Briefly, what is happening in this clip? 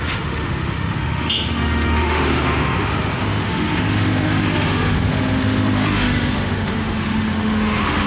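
Road traffic: motor vehicles running and passing close by, their engine sound swelling and fading in turn.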